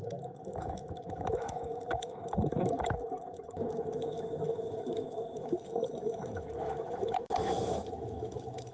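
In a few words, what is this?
scuba bubbles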